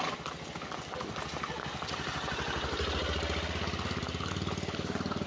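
Horse's hooves clip-clopping at a walk during a pony ride, with a short rush of noise at the very start and a low motor hum coming up about two and a half seconds in.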